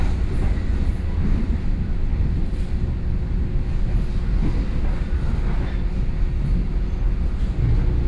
Jiaosi Township, Yilan County - Local Train
from Yilan Station to Jiaoxi Station, Binaural recordings, Zoom H4n+ Soundman OKM II
7 November 2013, ~14:00